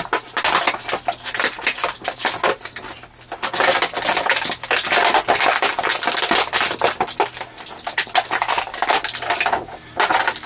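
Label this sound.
plastic bag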